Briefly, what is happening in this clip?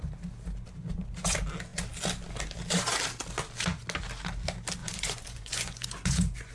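Foil trading-card packs crinkling and being torn open by hand, with sharp knocks as packs and cards are handled and set down on the desk.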